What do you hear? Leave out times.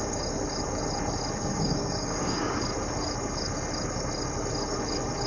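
Field insects chirring: a steady, high-pitched drone with a faint, regular pulsing just below it.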